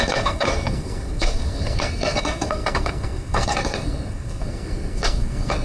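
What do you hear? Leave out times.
A 10-ounce Café Bustelo coffee can being pierced with the pointed church-key end of a pair of pliers, punching vent holes around its top. Irregular sharp metallic clicks and scrapes come singly and in quick clusters.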